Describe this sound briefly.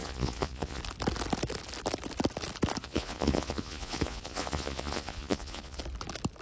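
Wind and falling snow on the microphone in a snowstorm.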